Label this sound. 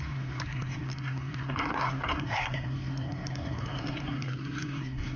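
boat motor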